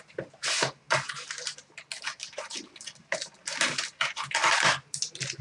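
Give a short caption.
A trading-card box and its foil-wrapped pack being torn open by hand: repeated crinkling and ripping of wrapper and foil.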